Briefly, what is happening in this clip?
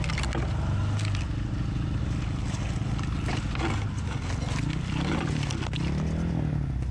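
Pit bike's single-cylinder four-stroke engine under way.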